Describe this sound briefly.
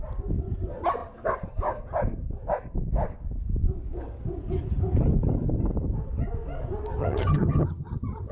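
Dogs barking.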